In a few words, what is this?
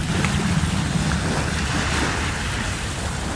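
dog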